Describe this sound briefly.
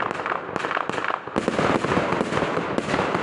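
Jorge Fireworks Formula 1 170-shot compound barrage cake firing rapid, near-continuous volleys of shots and bursts.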